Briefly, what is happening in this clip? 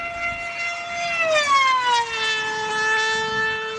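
High whine of a foam RC model plane's motor and propeller flying past. The pitch rises slightly, holds.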